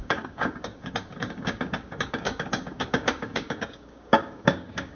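Rapid, irregular clicking of a screwdriver turning screws out of the sump at the bottom of a dishwasher tub, with two sharper knocks a little after four seconds in.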